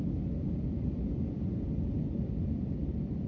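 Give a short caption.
Airbus A321 jet in flight heard from inside the passenger cabin by a window seat: a loud, steady low rumble of engine and airflow noise that stays even throughout.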